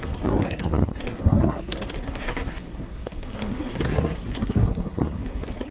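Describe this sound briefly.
Mountain bike riding fast down a dirt trail: wind rushing over the microphone, tyres on dirt, and frequent clattering knocks from the bike over bumps and roots.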